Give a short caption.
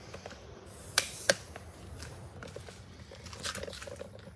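Handling noise of a camera being carried and set up.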